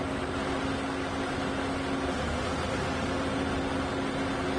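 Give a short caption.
Tracked rotary piling rig running steadily under load, its diesel engine and hydraulic drive turning a steel casing into wet ground. A steady hum throughout.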